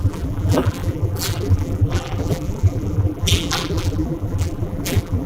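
Sears Roebuck 42-inch bottom-mount spinner ceiling fan running with a steady low hum, with several sharp, irregularly spaced clicks over it.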